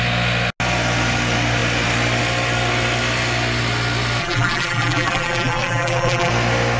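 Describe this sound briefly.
Stihl BR 700 backpack leaf blower's two-stroke engine running steadily while blowing leaves.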